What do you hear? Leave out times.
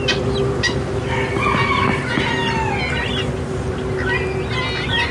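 Farmyard chickens calling, a rooster crowing and hens clucking in several drawn-out, gliding calls, over a faint steady hum. Sharp clicks come now and then.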